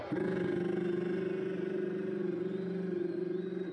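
A loud, steady held note through the concert sound system. It starts suddenly about a third of a second in, holds one pitch for about three and a half seconds, and cuts off just before the end.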